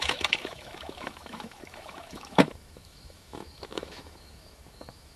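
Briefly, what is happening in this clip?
Scattered clicks and knocks of gear being handled in an inflatable dinghy, with light water sounds around the boat.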